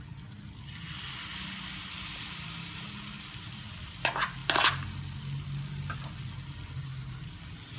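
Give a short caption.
Batter-coated banana pieces frying in oil in a pan, a steady sizzle that grows louder in stretches as more pieces go in. Sharp clicks of the spoon against the bowl and pan come now and then, a few of them in quick pairs.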